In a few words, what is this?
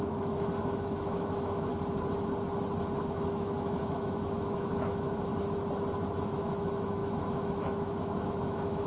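washing machine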